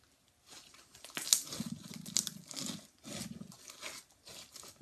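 Thick glitter slime being stretched and squeezed by hand, crackling and squishing in a few bursts.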